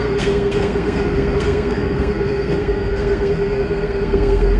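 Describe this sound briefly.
A steady mechanical hum with one strong held mid-low tone, over faint rustling of cloth as the bed linens are handled.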